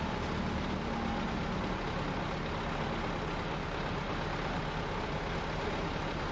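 Engine of a Toyota Kijang Super–based mini tourist train running steadily at low revs as the vehicle creeps forward, with one sharp click near the end.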